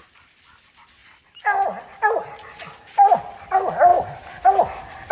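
Coonhound barking at the tree, a steady string of short barks about one and a half a second, starting about one and a half seconds in: the sound of a dog holding a treed raccoon.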